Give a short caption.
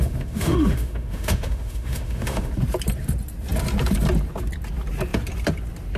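A large plastic Halloween skeleton being handled into a car seat: irregular knocking, clacking and rattling of its limbs against the car's interior.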